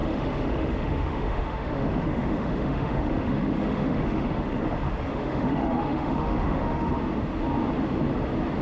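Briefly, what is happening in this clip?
Passenger train running at steady speed, heard from inside a carriage: a continuous rumble of wheels on rails.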